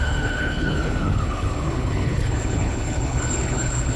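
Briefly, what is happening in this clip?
Emergency vehicle siren sounding one slow wail that rises, holds and falls.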